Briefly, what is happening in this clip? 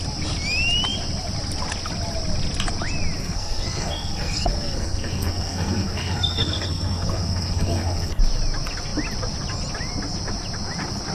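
Small birds chirping in the background in short, scattered calls, over a steady faint high hiss.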